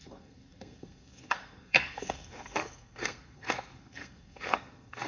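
Hand-twisted pepper mill grinding peppercorns into a bowl, a run of short grinding strokes about two a second that starts a little under one and a half seconds in.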